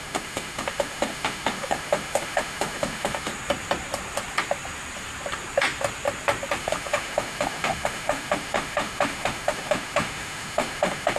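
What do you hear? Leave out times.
Wooden pestle pounding chilies and shrimp paste for sambal terasi in a bamboo-tube mortar.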